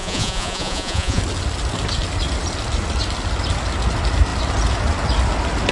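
Outdoor ambience: a steady low rumble under an even hiss, with faint scattered clicks and ticks.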